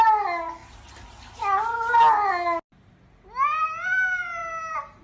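Domestic cats meowing: two drawn-out meows with wavering pitch, then, after a sudden cut, one longer meow that rises in pitch and is held before stopping about four and a half seconds in.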